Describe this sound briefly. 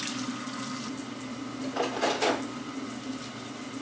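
Kitchen handling sounds: dishes, a pot and utensils clinking and clattering over a steady low hum.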